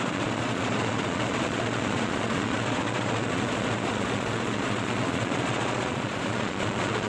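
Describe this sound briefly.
Multi-head computerised embroidery machine running, its needle heads stitching together in a dense, steady mechanical noise with a constant hum beneath it.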